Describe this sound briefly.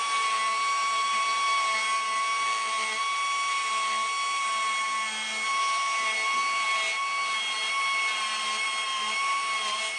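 Powered surgical bone saw running with a steady whine as it cuts through the scapula at the stalk of an osteochondroma.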